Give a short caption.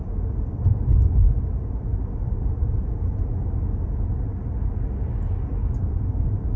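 Road noise heard from inside the cabin of a Tesla electric car driving along a town street: a steady low rumble from the tyres on the pavement, with no engine sound. It swells briefly a few times.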